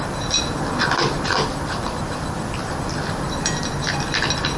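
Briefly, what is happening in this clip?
Fox eating from a bowl: irregular clusters of sharp crunches and clicks as it chews food and its muzzle knocks the dish.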